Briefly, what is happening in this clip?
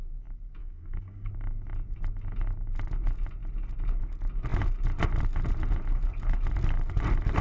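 Off-road vehicle's engine pulling hard through mud, with a rushing noise and spattering mud clods.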